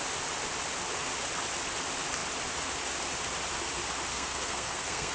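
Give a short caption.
A small wild mountain stream rushing steadily, an unbroken sound of flowing and splashing water.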